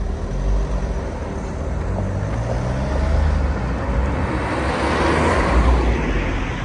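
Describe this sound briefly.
Cars and a van driving over a railway level crossing one after another, each passing close by with engine and tyre noise that swells and fades.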